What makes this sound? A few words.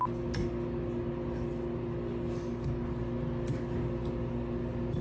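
faucet handle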